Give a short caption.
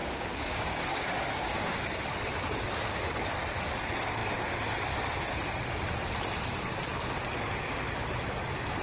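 Small sea waves washing over a rocky shoreline.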